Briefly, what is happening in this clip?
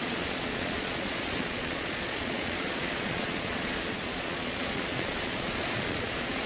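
Artificial waterfall pouring into its pool at close range: loud, steady rushing and splashing of falling water.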